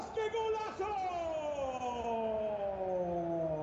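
Spanish-language radio commentator's drawn-out goal cry: one long held 'gol' shout whose pitch falls slowly for about three seconds.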